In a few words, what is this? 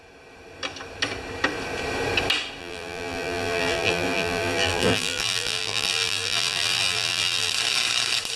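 welder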